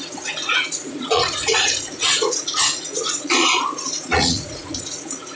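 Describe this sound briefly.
King mackerel steak frying in oil in a pan: hot oil popping and spitting in irregular crackles.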